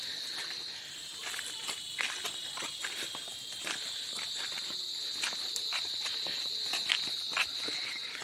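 Steady, high-pitched drone of forest insects, with irregular footsteps on a paved road over it.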